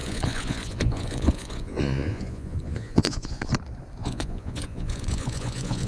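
Steady low rumble of wind on the microphone over open water, with a scattering of sharp clicks and knocks from the rod and reel as a large hooked fish is pumped and reeled in.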